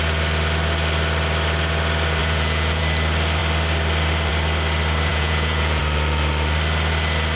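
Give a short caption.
Compact tractor's diesel engine running steadily as its front loader and grapple carry a log.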